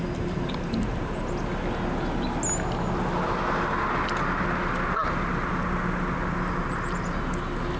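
A Canada goose gives one short call about five seconds in, the loudest sound, over a steady low hum and a few faint high chirps.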